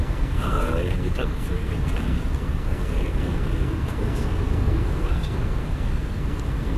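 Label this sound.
food container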